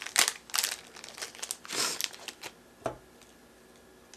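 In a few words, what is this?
snack wrapper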